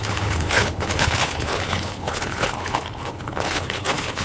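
Clear plastic bag crinkling as hands handle it and slide a floral album back into it, with irregular crackles throughout.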